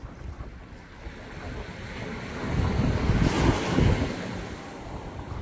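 Small sea waves washing in against the shore rocks, one wave swelling and hissing louder about halfway through, with wind rumbling on the microphone.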